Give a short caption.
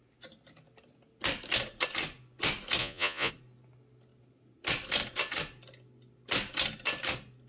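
A 1925 AEG Mignon 4 index typewriter being typed on.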